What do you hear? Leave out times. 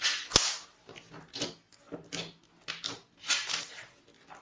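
Clear slime with flower-shaped sequins and small beads being kneaded, pressed and stretched by hand, giving irregular bursts of sticky noise.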